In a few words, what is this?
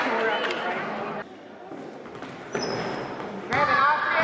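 buzzer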